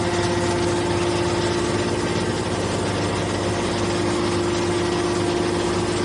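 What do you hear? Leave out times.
Hydraulic metal scrap baler's pump unit running with a steady hum while its ram pushes a compacted bale of scrap metal out of the press chamber.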